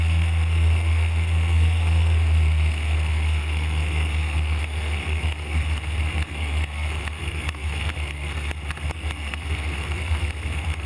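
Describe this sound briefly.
Van's RV-4 light aircraft's piston engine and propeller droning steadily in flight, with wind rushing over the belly-mounted microphone.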